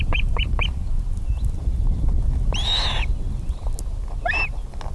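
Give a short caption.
Ospreys calling at the nest: repeated sharp whistled calls that rise and fall.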